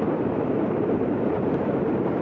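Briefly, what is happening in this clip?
Zero 10x electric scooter riding along a paved path, with a steady rush of wind and tyre noise.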